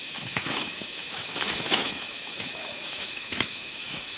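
Steady high-pitched chorus of night insects in tropical forest, with irregular footsteps on the forest floor about once a second.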